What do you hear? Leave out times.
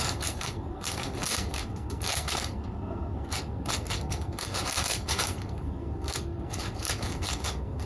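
Plastic layers of a 5x5 speed cube being turned quickly by hand during a solve: bursts of rapid clicking and clacking, broken by short pauses.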